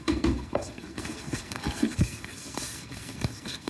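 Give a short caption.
Spatula stirring and scraping a thick, cooking play-dough mixture in a small saucepan: irregular scrapes and soft knocks of the blade against the pan.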